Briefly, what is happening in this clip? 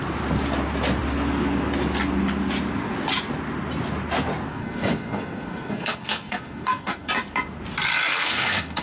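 Steel bricklaying trowel working bricks and mortar: irregular sharp clinks and taps against brick, with short scrapes scattered through.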